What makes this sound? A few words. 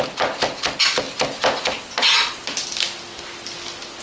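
frying pan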